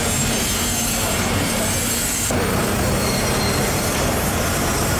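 Water running from a hose over a tuna's body, a steady rushing hiss with a low hum underneath. The sound changes abruptly about two and a half seconds in.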